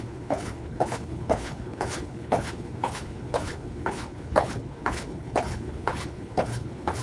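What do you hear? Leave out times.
Feet marching on the spot on a floor.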